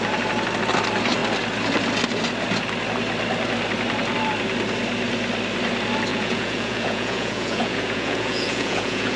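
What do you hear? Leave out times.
Bobcat E42 mini excavator's diesel engine running steadily while it grades, with scattered light knocks and clicks from the machine working.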